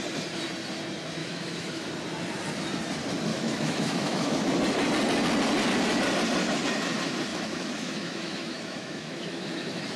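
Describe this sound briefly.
Mixed freight train cars (tank cars, covered hoppers, boxcars) rolling past, steel wheels rumbling and clicking over the rail.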